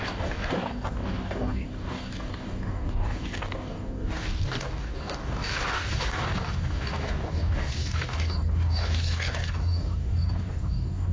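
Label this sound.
boat paddle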